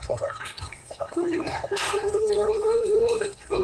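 Curry gravy simmering in a pan, with bubbling and dripping liquid sounds, a sharp click about two seconds in, and a steady low hum through the middle.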